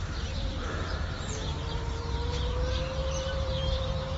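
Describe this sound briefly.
Scattered short bird chirps and a run of soft, low bird calls over a steady low rumble.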